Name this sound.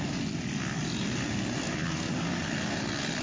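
motorcycle engine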